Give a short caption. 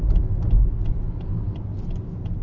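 Interior cabin sound of a 2020 Lexus ES 350 with its 3.5-litre V6 on the road.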